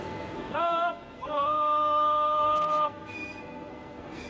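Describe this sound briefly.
Oigawa Railway Abt rack-and-pinion train climbing the grade under its electric locomotive: a steady running and gear noise with a faint steady whine.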